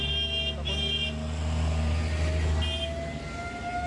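Road traffic with a vehicle engine running low and close, and a car horn tooting three short high-pitched blasts: twice in the first second and once about three seconds in.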